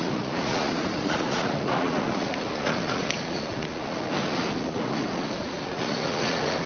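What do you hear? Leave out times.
Steady rumble and whir of vehicles crossing a steel truss bridge's open steel-grate road deck.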